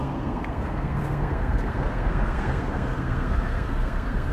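Road traffic on a busy multi-lane street: a steady low rumble of engines and tyres.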